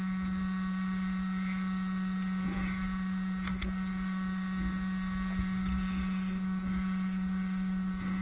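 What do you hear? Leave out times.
A steady electrical buzz: a low hum with a ladder of higher tones above it, cutting out briefly a few times, with faint knocks beneath.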